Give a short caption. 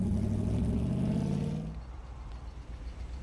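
Classic American V8 car engine running loud and low.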